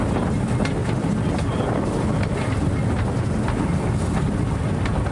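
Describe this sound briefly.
Narrow-gauge train running along the track: a steady low rumble with scattered wheel clicks on the rails, and wind buffeting the microphone.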